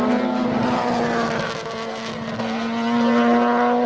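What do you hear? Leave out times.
Sports sedan race cars' engines running hard at racing speed, a steady, loud engine note that swells a little.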